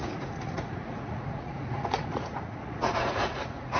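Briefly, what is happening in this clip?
Coarse salt crunching and rustling in a plastic tub as a hand presses chicken pieces into it, in a few short, faint bursts.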